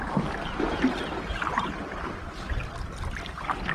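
Water lapping and sloshing in small irregular splashes, with a low wind rumble on the microphone.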